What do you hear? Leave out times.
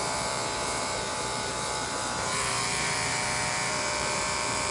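Electric pet grooming clippers running steadily with a constant, even hum, clipping a schnauzer's coat.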